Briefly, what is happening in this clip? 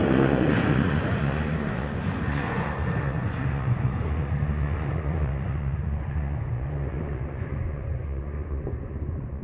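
A Boeing 737's twin jet engines at takeoff thrust during the runway roll.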